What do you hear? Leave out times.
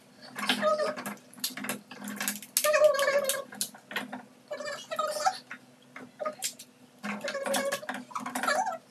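Crisp, irregular cracks and crackles of hollow fried golgappa (pani puri) shells being poked open with the thumbs, with short high voices in between.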